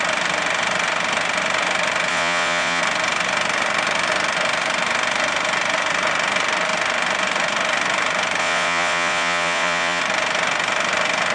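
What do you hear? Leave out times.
Film projector running: a steady mechanical whirr with a constant high tone, the noise of the machine that played back this silent double-8 home movie.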